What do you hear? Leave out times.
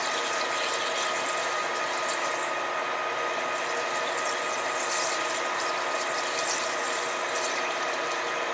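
Metal lathe running under power, turning a small metal threaded insert with flood coolant. A steady machine whine with several constant tones, mixed with the hiss of the cut and the coolant.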